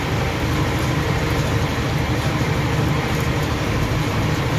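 Unimog truck's engine and drivetrain running steadily while driving, heard from inside the cab as a constant low hum.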